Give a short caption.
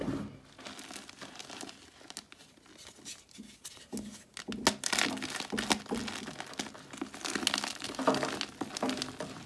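Blocks of Ader gym chalk, hardened from sitting unwrapped for seven days, crushed and crumbled by hand: crisp crunching and crackling in irregular bursts with short pauses between.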